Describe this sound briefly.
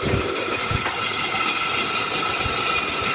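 A steady mechanical whir with hiss, like a small motor or fan running.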